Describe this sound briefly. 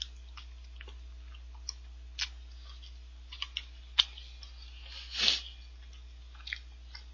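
Close-miked chewing of McDonald's french fries dipped in chili sauce: faint, scattered wet mouth clicks and smacks.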